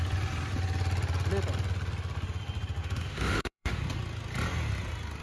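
Single-cylinder KTM RC 390 engine running steadily. About three and a half seconds in there is a brief cut, then a motorcycle engine is heard again as the bike rides off.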